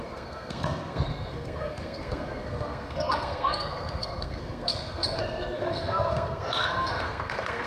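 Volleyball rally in a gym: the ball is hit in a series of sharp, scattered slaps, with players and spectators shouting and chattering.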